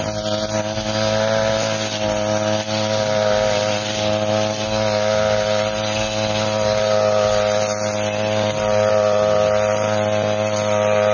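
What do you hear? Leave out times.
Petrol brush cutter fitted with a steel blade, running at high revs with a steady pitch as it cuts through dry, dead grass.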